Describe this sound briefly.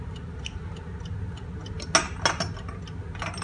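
Glass test tubes clinking and tapping sharply, a dozen or so separate knocks, as they are handled and their liquid is poured from one tube into another. Under them runs the steady ticking of a Smiths stop clock.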